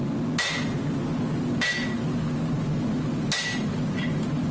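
Hand hammer striking a glowing Damascus steel billet on an anvil: three heavy blows about a second apart, each with a short metallic ring, then a lighter tap. A steady low drone from the lit forge runs underneath.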